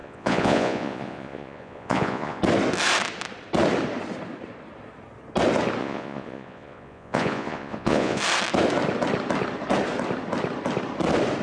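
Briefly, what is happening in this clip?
Bright Star Fireworks 'Cosmic Chaos' 49-shot barrage cake firing.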